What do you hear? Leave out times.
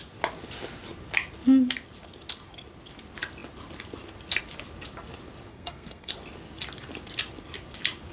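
A person chewing and biting food, with irregular sharp clicks of a wooden spoon and chopsticks against a ceramic plate.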